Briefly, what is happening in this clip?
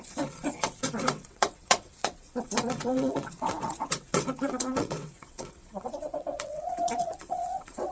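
Domestic chickens clucking as they feed, with many sharp clicks of beaks pecking at the feed.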